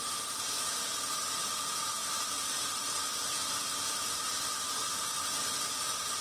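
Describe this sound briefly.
Sawmill band saw running steadily: a constant hiss with a steady high tone over it, unchanging throughout.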